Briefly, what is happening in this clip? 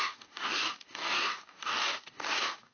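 Manual hand drill boring, with a rhythmic rasping scrape on each stroke.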